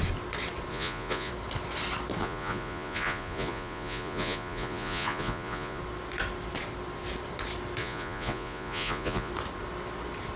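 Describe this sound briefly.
A stack of paper word cards being shuffled and handled by hand.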